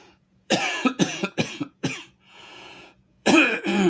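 A man coughing, a quick run of about four coughs.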